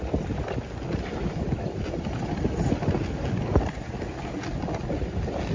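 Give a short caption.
Husky-drawn sled running over packed snow: a steady rumble and scrape of the runners with frequent small knocks as the sled jolts along, and wind buffeting the microphone.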